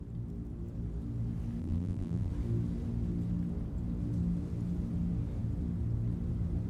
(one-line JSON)
{"title": "staten Island", "date": "2012-01-12 14:47:00", "description": "waves and ships engines, one mic in plastic pipe", "latitude": "40.61", "longitude": "-74.06", "altitude": "3", "timezone": "America/New_York"}